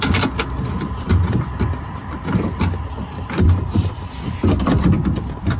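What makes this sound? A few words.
hand tools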